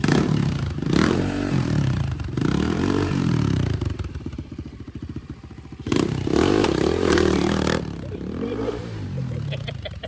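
Small dirt bike's engine revving, its pitch rising and falling several times as the throttle is opened and closed, loudest in a sharp burst about five and a half seconds in.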